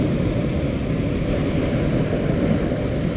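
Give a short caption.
Ocean surf breaking and washing over a rocky shore, a steady rumbling wash that swells a little now and then, with wind rumbling on the microphone.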